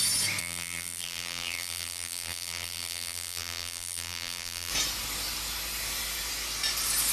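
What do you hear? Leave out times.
Electric angle grinder grinding a steel pipe in uneven passes, a hissing scrape of disc on metal that swells and eases.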